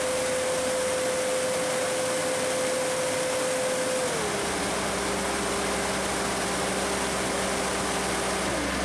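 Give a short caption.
LOVOL 130 combine harvester running steadily with its reversing cooling fan working.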